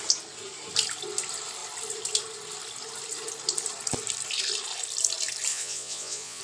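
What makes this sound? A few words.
noise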